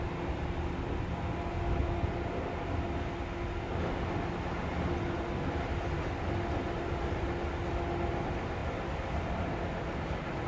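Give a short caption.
Seibu 2000 series electric train running, heard from inside the car: a steady low rumble of wheels and running gear.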